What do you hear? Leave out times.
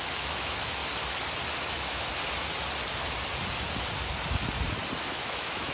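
Steady rushing noise.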